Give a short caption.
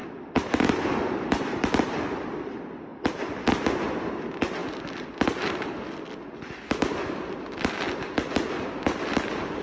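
Firework display firing in quick succession.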